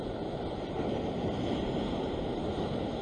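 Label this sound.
surf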